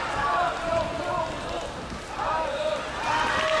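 Voices at a live boxing match: people calling out and talking at ringside over a steady low hum of the venue, growing louder near the end.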